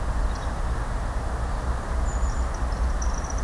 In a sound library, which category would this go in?
Soundscapes > Nature